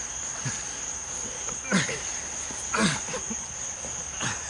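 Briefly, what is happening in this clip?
Crickets chirping in a steady high-pitched band, with short grunts at intervals from two people grappling on the grass.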